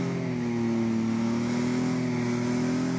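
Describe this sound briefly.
Nissan 3.0i 4x4 engine revving hard under load and held at high revs.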